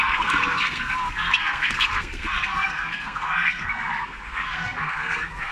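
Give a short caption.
A flock of domestic geese honking all together, with ducks calling among them.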